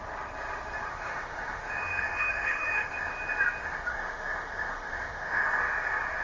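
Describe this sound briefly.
Simulated ALCO 251 V-16 diesel engine sound from a model locomotive's DCC sound decoder, played through a tiny speaker and heard as a thin, hissy engine noise.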